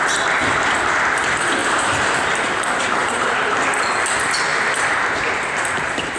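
Spectators applauding in a sports hall after a point, a steady clatter of clapping that eases off near the end.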